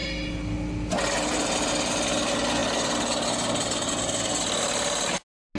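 Industrial bag-closing sewing machine stitching shut a woven sack. It starts abruptly about half a second in and runs steadily with a fast even rhythm until it cuts off suddenly near the end, over the steady hum of the line's motor.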